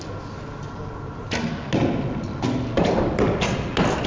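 Archery on an indoor shooting line: recurve bows loosing and arrows striking target bosses, heard as a run of sharp knocks and thuds that starts about one and a half seconds in, several a second, each with a short echo.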